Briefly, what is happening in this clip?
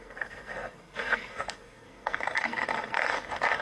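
Scraping and rustling of a button-covered art board being handled and moved.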